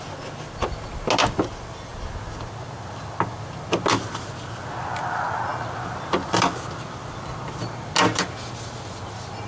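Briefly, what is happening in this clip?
Plastic push pins of a hood weather strip being pressed into their holes in the underside of a pickup's steel hood, each going in with a sharp snap.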